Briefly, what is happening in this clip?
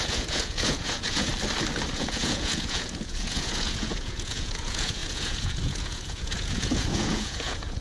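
Plastic ice bag crinkling while crushed ice crunches and rattles as it is shaken out into an insulated fish bag and packed down by hand.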